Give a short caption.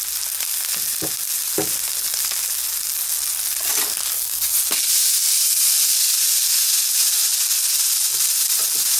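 Thick Black Angus ribeye steak searing on a flat steel griddle plate, sizzling steadily in bubbling fat with scattered small pops.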